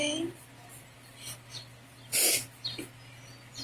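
A girl's short moan at the start, then about two and a half seconds in one sharp, noisy burst of breath from her.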